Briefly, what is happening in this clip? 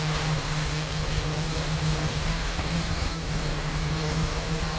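Drone's electric motors and propellers whirring steadily, heard close from the drone's own camera as it descends.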